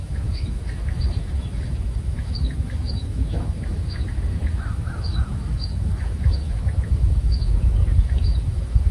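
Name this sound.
bird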